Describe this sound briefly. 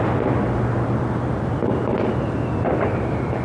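Fireworks going off: scattered pops and crackles.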